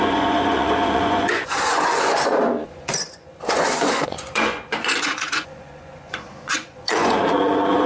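Ajax pillar drill running with a steady motor hum that stops about one and a half seconds in. Then come scattered clicks and rattles of drill bits and their boxes being handled in a metal drawer. The drill's hum starts again near the end.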